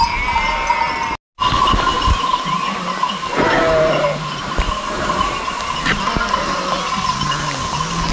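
A flock of sheep grazing in the rain: several short low bleats and the clink of sheep bells over the steady hiss of falling rain.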